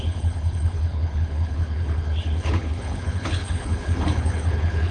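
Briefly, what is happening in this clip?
Bangladesh Railway class 2900 diesel-electric locomotive passing slowly at close range over a set of points. Its engine gives a steady low rumble. The wheels click over the rail joints and points, with an intermittent high squeal from the wheels on the turnout.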